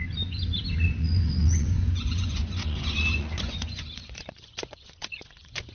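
Birds chirping in a few short calls, one of them a quick rising chirp, over a low steady hum that fades after about four seconds. Scattered light clicks and taps run throughout and grow more frequent near the end.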